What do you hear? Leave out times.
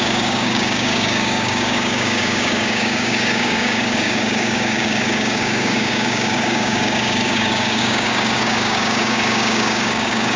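John Deere tractor's engine running steadily while it drives.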